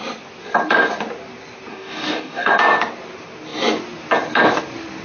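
Pieces of walnut being handled on a wooden workbench: short wooden knocks and scrapes as the parts are shifted and set down, four times about a second apart.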